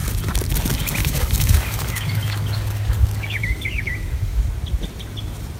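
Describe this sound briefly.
Scattered thumps and rustles of footsteps on grass and a handheld phone being moved.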